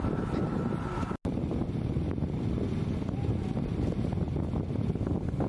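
Jet engines of departing KC-135 Stratotankers: a steady low rumble with a thin high whine, cut off abruptly about one and a half seconds in. After that comes a steady low rumble with wind on the microphone.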